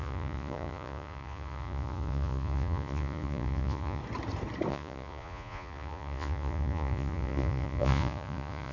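Single motorcycle engine running at low speed while the bike rolls over a loose, rocky dirt trail. One sharp knock comes about seven and a half seconds in.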